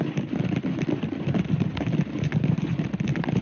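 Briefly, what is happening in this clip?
Steady rain pattering on forest leaves and ground: a dense, even hiss full of small crackling drop impacts.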